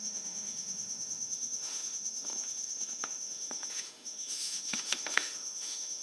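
Crickets chirping in a steady, high-pitched, rapidly pulsing trill that breaks off briefly about four seconds in. A few faint clicks come about five seconds in.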